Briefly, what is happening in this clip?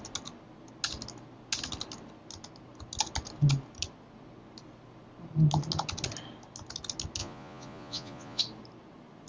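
Computer keyboard typing: quick runs of keystrokes in short bursts with pauses between them, as shell commands are typed in.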